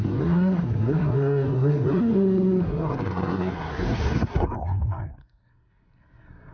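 Stand-up jet ski engine running hard over rushing water, its pitch climbing and dropping in steps with the throttle. About four and a half seconds in comes a burst of splashing, and the sound falls away almost to nothing as the ski wipes out.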